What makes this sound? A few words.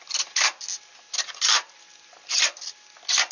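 wood handling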